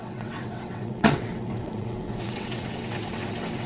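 Masala paste frying in a pan with a light sizzle as it is stirred with a wooden spoon, which knocks once against the pan about a second in. From about halfway the sizzle turns brighter and steady.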